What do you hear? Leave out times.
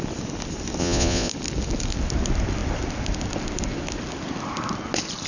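Open wood fire of sticks and split logs crackling, with scattered sharp pops and snaps.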